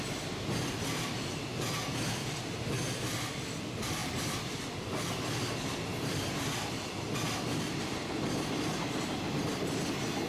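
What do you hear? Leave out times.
Freight container train running through the station: the wheels clatter rhythmically over the rail joints as the wagons go by, under a steady rumble.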